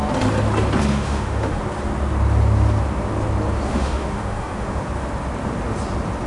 Císařská louka, Pier
I was standing on old wooden pier at Císařská louka. A pier was rocking a bit nervously caused by the small waves. There is a surprise at the middle of the recording...